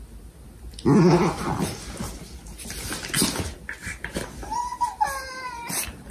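Two Norwich terriers play-fighting: a loud, short growl about half a second in, a sharp knock midway, then a wavering, high whine near the end.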